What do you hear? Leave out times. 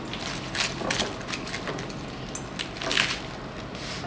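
Salad being tossed with plastic tongs in a glass mixing bowl: the tongs clink and scrape against the glass as the leaves are turned.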